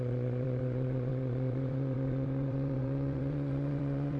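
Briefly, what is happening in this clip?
2019 Kawasaki ZX-14R's inline-four engine heard from the rider's seat.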